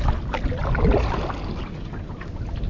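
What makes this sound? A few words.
kayak paddle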